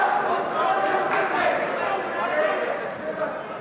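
Coaches and spectators shouting over one another in a large, echoing hall, with no single voice standing out.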